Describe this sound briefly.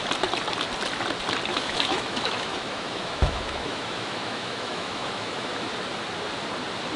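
Steady rush of a stream's flowing water.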